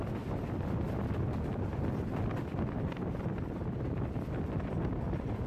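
Wind buffeting the microphone at the open window of a fast-moving passenger train, over the steady running noise of the train on the track.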